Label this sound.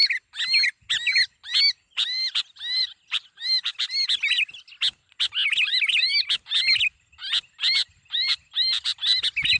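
bulbul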